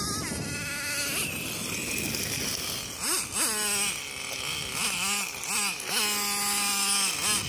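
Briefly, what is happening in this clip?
Traxxas T-Maxx RC monster truck's .15 nitro engine revving up and down in repeated bursts, settling into a steady idle between them.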